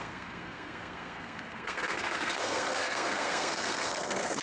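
Skateboard on rough asphalt. It is fairly quiet at first; about two seconds in, the wheels start rolling with a loud, grainy noise. Sharp clacks of the board's tail and deck hitting the ground come about two and a half seconds in and twice near the end.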